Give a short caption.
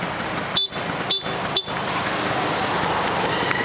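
Steady din of busy street traffic and engines heard from a moving auto rickshaw.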